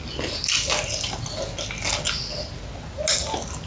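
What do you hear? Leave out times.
Close-up eating sounds: crisp bites and chewing of dried fried salted fish, rice and raw greens.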